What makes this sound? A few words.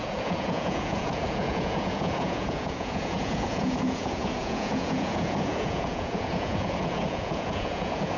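train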